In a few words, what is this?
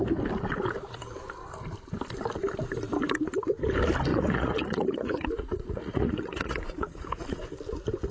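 water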